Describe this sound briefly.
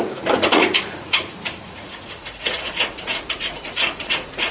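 Ratchet wrench with a socket extension clicking in short runs, with pauses and metal knocks, as the nuts holding a door handle inside a car door are turned.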